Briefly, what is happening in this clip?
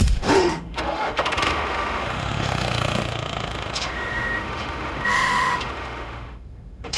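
A tractor engine starts.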